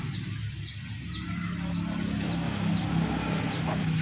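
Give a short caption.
Backyard fowl.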